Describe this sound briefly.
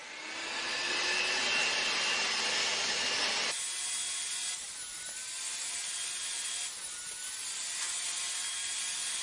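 Table saw running with a steady whine while plywood is fed through the blade on a crosscut sled.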